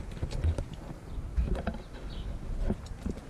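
Caulking gun clicking a few times as its trigger is squeezed to push sealant over the nail heads in PVC trim, sealing them against water, over a low rumble.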